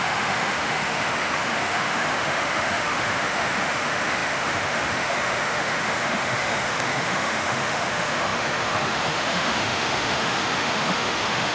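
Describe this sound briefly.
Ketchum Run, a mountain creek, rushing over rock ledges and small cascades in a steady hiss of water.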